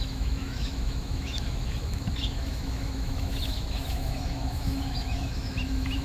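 Grassland ambience: scattered short bird chirps and calls over a steady high-pitched insect drone and a low rumble.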